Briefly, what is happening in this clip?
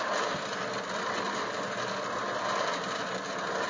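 Playground roundabout being pushed round.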